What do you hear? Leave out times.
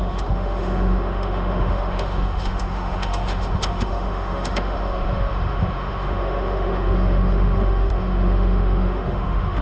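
Bucket truck's engine idling steadily, with scattered small clicks and scrapes of wire being handled at a pole-top insulator.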